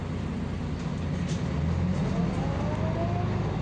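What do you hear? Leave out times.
Mercedes-Benz O405N2 city bus heard from inside the cabin, its OM447hLA straight-six diesel pulling under way.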